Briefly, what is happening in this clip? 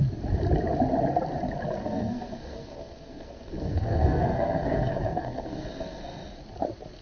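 Scuba diver breathing through a regulator underwater.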